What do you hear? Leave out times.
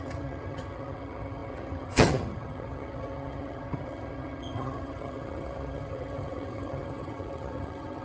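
Metal lathe running steadily at about 150 RPM, a hum of several even tones. Over it come a few sharp clicks and knocks.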